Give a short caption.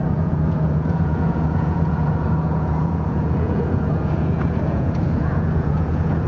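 Long metro escalator running with a steady low hum.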